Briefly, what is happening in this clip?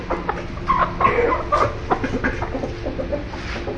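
Aseel chickens clucking.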